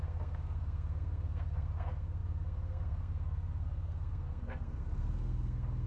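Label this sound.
forklift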